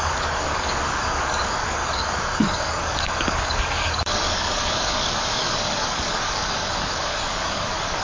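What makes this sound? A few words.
cricket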